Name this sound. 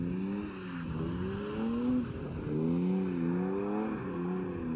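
car engine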